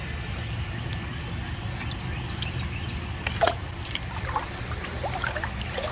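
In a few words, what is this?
wading footsteps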